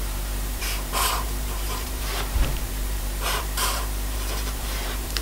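Marker pen drawing on paper: about half a dozen short, faint scratchy strokes, with a soft low thump about two seconds in.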